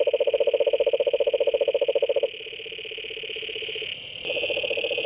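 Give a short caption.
Frogs calling.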